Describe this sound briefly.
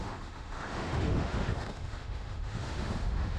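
Wind rushing over the microphone of a skier's helmet or chest camera at speed, mixed with ski edges scraping on hard-packed snow.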